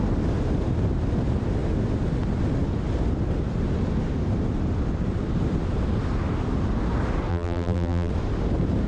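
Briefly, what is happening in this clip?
Steady wind buffeting on the microphone over the low rumble of a car driving at road speed.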